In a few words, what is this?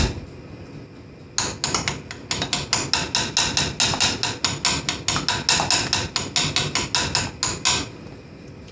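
spoon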